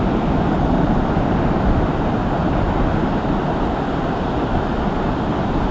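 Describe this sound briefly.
Strong wind buffeting the microphone over the steady wash of surf, a loud, even rush heaviest in the low end.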